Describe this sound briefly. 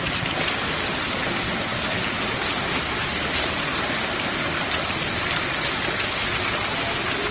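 Hail and heavy rain pelting a wet paved street: a steady, dense hiss with many small sharp ticks of hailstones striking the ground.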